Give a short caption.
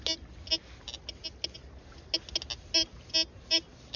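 Tianxun TX-850 metal detector beeping.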